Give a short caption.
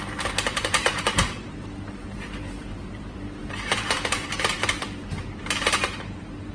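A pan of thickened cream sauce being stirred with a utensil: quick clicking and ticking in three or four short spells, over a steady low hum.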